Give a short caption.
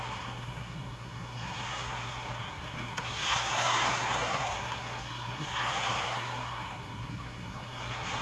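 Ocean surf.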